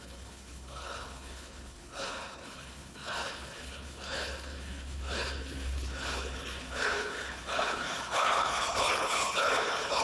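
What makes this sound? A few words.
breathing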